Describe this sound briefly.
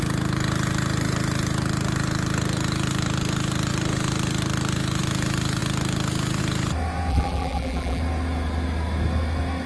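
A motor or engine running steadily, in three clips joined by hard cuts.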